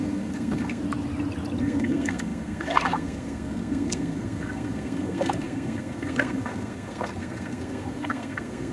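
Surf washing onto a beach: a steady rush of waves with scattered small splashes and clicks.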